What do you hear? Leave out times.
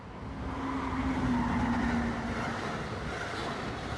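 Amtrak electric passenger train with Amfleet coaches passing at speed.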